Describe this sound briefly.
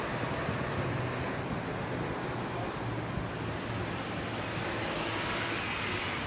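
City street traffic: steady road noise.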